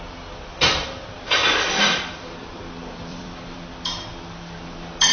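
A fork clinking and scraping on dinner plates during a meal: a few short clinks and scrapes, the loudest and most ringing near the end.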